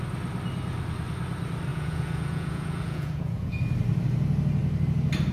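The ZAZ-968M Zaporozhets's rear-mounted air-cooled V4 engine running at low revs as the car creeps forward, a little louder from about three and a half seconds in. Two short clicks come near the end.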